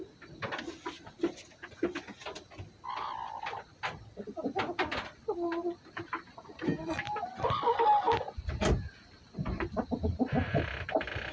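Broody hen on her nest giving faint, short clucks among scattered clicks and rustles; one sharp click a little after the middle is the loudest sound.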